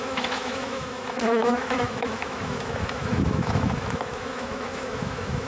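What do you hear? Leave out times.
Honeybees buzzing steadily over an open beehive, with several sharp knocks and clicks of wooden hive frames and a hive tool being handled.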